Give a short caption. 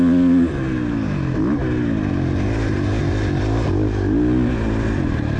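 KTM four-stroke motocross bike's single-cylinder engine ridden hard, its pitch climbing and dropping again and again as the throttle opens and closes and the gears change.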